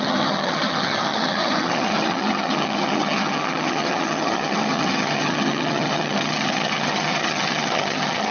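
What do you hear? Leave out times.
Turbine helicopter running on the ground with its rotor turning: a steady engine whine over a low rotor hum.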